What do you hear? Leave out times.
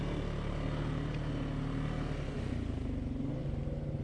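Can-Am Outlander 700 ATV engine running steadily.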